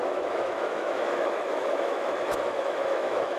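Steady road and wind noise heard from inside a car driving on a snow-covered road, a slightly louder rush at first that then settles.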